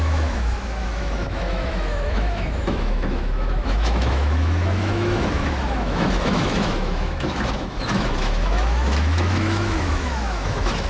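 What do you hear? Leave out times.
Autocar garbage truck's engine running loud and close, revving up and easing off again and again as the truck pulls away and slows in stop-and-go driving, with short air-brake hisses between.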